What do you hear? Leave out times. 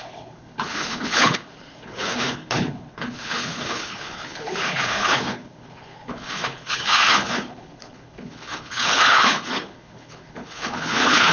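Drywall knife spreading joint compound over a plaster wall.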